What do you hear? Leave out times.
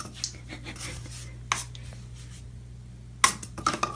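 Scattered light clacks and knocks of a cat batting an empty cardboard toilet-paper tube around a porcelain bathtub, ending in a quick flurry of knocks. It cuts off suddenly and gives way to a steady low room hum.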